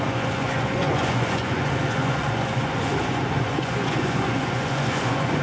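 Steady hum of ventilation and machinery inside a battleship's fire-control plotting room: a constant low drone with a faint steady whine above it.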